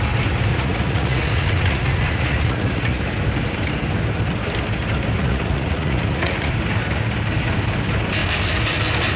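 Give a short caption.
Boat's engine running with a steady low rumble, mixed with wind and sea noise.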